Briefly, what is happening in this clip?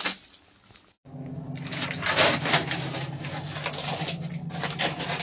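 Plastic sheeting crinkling and blue painter's tape being peeled and torn off a car's interior panels and glass, in several stretches.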